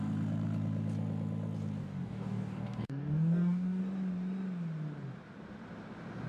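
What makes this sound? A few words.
car engine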